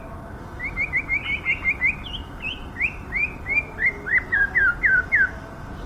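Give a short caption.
Male greater green leafbird (cucak ijo) singing: repeated short phrases of quick, falling chirps, with short pauses between the phrases.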